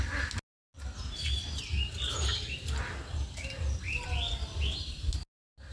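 Birds chirping over a low pulsing hum, with soft clicks of hands mixing rice. The sound drops out completely twice for a moment.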